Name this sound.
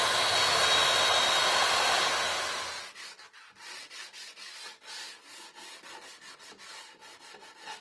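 belt sander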